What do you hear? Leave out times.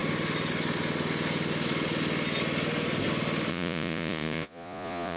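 Engines of road-works machinery running steadily.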